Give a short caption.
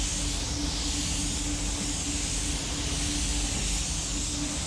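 Gravity-feed compressed-air spray gun hissing steadily as it atomises clear coat onto a car hood, over a steady low hum. The hiss swells and eases slightly with each pass.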